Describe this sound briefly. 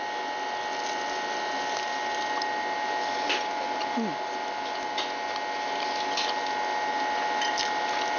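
A steady mechanical-sounding buzzing whir holding a constant high tone, slowly growing louder, with a few faint clicks over it.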